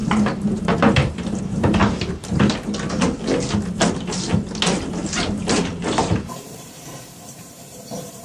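Water splashing and sloshing in a shallow tub in quick, irregular splashes as a cat moves through it and a hand swishes the water. About two-thirds of the way through the splashing stops, leaving only a faint trickle from a faucet.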